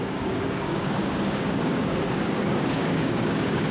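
Hydraulic elevator running as the car travels away: a steady mechanical hum with several low tones, growing slightly louder.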